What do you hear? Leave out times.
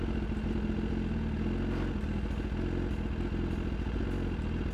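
2018 BMW S1000RR's inline-four engine idling steadily while the bike waits in traffic.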